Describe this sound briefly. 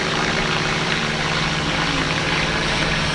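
Outboard motors of a center-console boat running at speed through rough inlet chop, a steady engine drone over the rush of wind and breaking water.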